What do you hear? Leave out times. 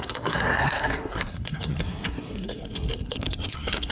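Plastic soft-plastic bait packet crinkling and rustling as it is opened and handled, with scattered clicks and scrapes.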